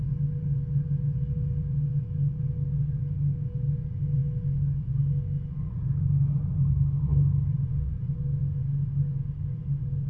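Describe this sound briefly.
Arriva Stadler GTW diesel-electric multiple unit running along the track.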